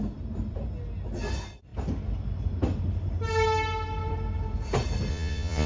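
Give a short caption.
Horn of the WDP4B diesel locomotive hauling the train, heard on board at speed.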